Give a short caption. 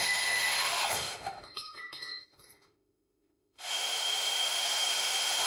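Milwaukee M18 FUEL compact cordless bandsaw cutting 2x2-inch, 1/8-inch-wall square steel tubing.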